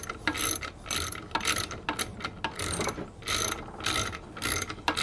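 A wrench being worked back and forth on the quarter-inch hex nuts to tighten the bolts that clamp the conduit straps to the tomahawk's handle. It gives a quick, even run of metal clicks, about three a second.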